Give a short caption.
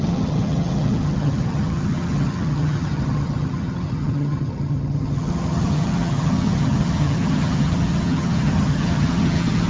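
Ocean surf breaking and washing over a stony beach, with wind rumbling on the microphone.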